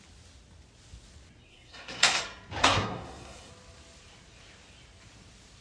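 Two loud metal clanks about half a second apart, each followed by a short ring: a steel pipe-panel stall gate or hay feeder being knocked as hay is shoved against it.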